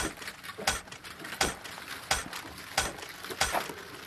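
Footsteps of a man walking at a slow, even pace on dry dirt ground, about seven steps.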